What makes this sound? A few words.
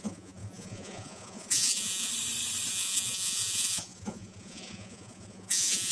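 laser welder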